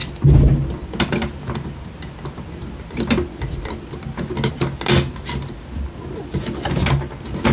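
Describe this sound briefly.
Light plastic clicks and knocks from a cassette deck's plastic door cover being handled and pushed onto its door frame.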